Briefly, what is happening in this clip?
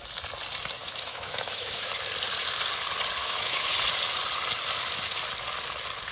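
Eggs frying in hot grease in a cast-iron skillet: a steady sizzle.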